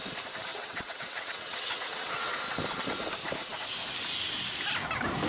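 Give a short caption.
Aerosol can of heat-resistant engine enamel spray paint.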